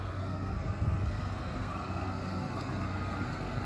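Diesel engine of a MAN fire engine running as the truck drives along, a steady low hum.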